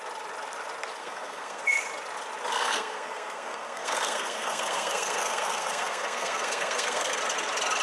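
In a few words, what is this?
bus engine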